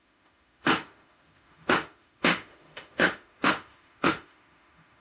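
Latex party balloons being popped one after another: six sharp, loud pops spaced half a second to a second apart, beginning about a second in.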